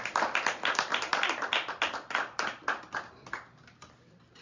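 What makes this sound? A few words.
applause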